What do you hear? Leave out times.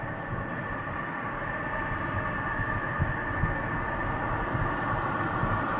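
Lockheed Martin F-22 Raptor's twin Pratt & Whitney F119 turbofans at taxi power: a steady high whine of several tones over a rushing hiss, growing louder as the jet taxis closer.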